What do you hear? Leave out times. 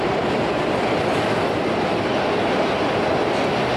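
Autorack freight cars rolling steadily across a steel truss railroad bridge, with the continuous noise of their wheels on the rails.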